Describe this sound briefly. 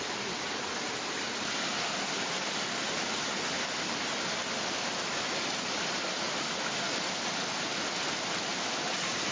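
Rushing water, loud and steady, with no breaks or changes, the sound of a stream close by.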